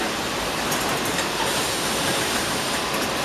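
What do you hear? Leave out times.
Steady, loud machinery din of a washing powder filling and packing line, with belt conveyors and packing machines running.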